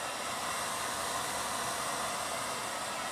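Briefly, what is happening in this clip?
Handheld hair dryer blowing steadily.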